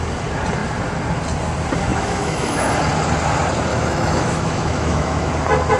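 Truck engine idling, a steady low hum.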